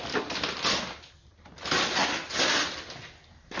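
Cardboard toy box and its plastic packaging being handled, rustling and scraping in two short bursts with a pause between.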